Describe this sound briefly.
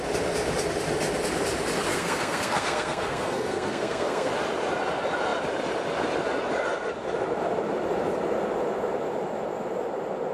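German class 50 steam locomotive 50 2179 drawing nearer, growing slowly louder.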